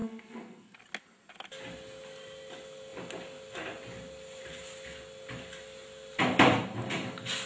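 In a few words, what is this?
cabinet door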